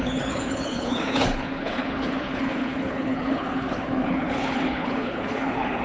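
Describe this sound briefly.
Indoor ice hockey rink ambience during a game: a steady low hum under distant shouting voices, skates scraping the ice and a few sharp knocks.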